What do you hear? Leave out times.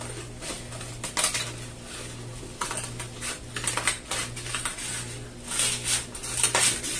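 Small scissors cutting through a thin plastic stencil sheet: a faint, irregular run of snips and crackles of the plastic, over a low steady hum.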